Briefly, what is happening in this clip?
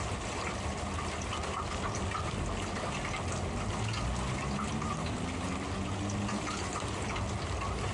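Rain on a corrugated metal roof, heard from underneath: a steady wash of rain with scattered louder drop ticks.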